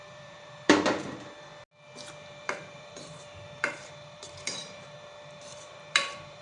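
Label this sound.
ladle and pot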